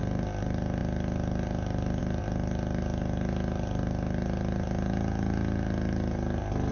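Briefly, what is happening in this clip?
Wright GS2016 gas-powered reciprocating saw's 65 cc two-stroke engine running steadily.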